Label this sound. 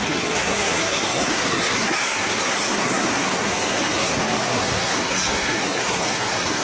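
stream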